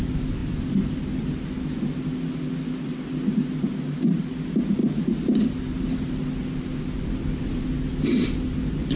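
A steady low hum throughout. Over it, a quick run of knocks and clatters about halfway through and one more near the end, as the plastic washing-machine door frame and glass bowl are handled and pried at.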